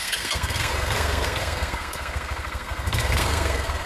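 Motorcycle engine running hard, a deep fast-pulsing exhaust note with scattered sharp cracks over it.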